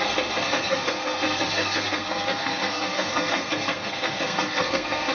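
Compound steam traction engine running while standing still, working as a stationary engine to drive a belt, with no load on its wheels; a steady mechanical running noise with hiss.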